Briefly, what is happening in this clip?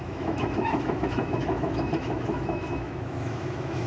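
Diesel engine of a Sumitomo SH350LHD-6 excavator running steadily at idle, a deep even hum.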